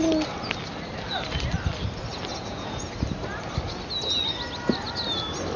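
Small birds chirping in short, high calls, mostly in the second half, over a few scattered soft low thuds.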